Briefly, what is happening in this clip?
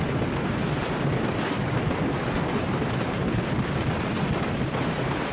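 Steady wind rush on the microphone of a Yamaha Lander 250 motorcycle riding at road speed, with road and engine noise beneath.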